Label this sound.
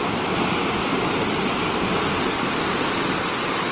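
waterfall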